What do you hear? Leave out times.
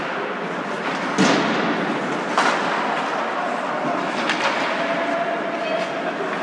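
Ice hockey play in an arena: steady rink noise broken by about half a dozen sharp knocks of sticks and puck.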